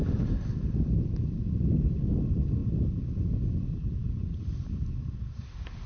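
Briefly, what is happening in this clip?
Wind buffeting the microphone.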